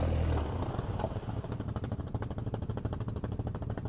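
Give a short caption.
ATV engine revving as the quad churns through a mud hole, spinning its wheels.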